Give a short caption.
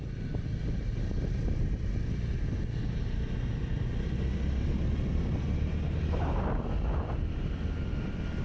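Steady wind rush on the microphone over the running engine and tyre noise of a vehicle moving along a paved road.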